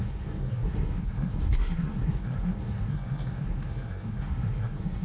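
Road noise heard inside a car driving at interstate speed: a steady low rumble of tyres and engine, with one short click about one and a half seconds in.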